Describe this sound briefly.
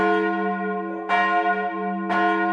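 Two bronze church bells, tuned f' and as', swinging and ringing together in a full peal, recorded up in the bell tower.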